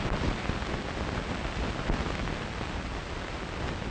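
Steady hiss from an old 16mm film soundtrack between lines of narration, with two sharp clicks, about a third of a second in and about two seconds in.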